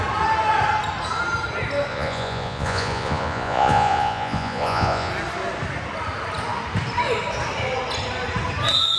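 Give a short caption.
A basketball bouncing on a hardwood gym floor, with a steady background of spectators talking, echoing in a large hall.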